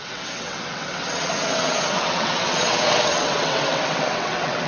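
A heavy road vehicle passing close by. Its running noise swells about a second in and stays up, with two short high hisses near the start of the swell.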